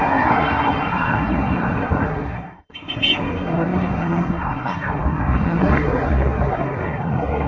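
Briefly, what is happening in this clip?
Busy city road traffic: coach and car engines and tyres passing close below.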